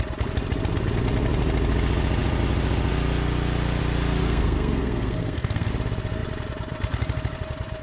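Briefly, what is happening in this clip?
Troybilt Pony tiller's 5 hp Briggs & Stratton single-cylinder engine catching and running briefly on fuel poured into the carburetor.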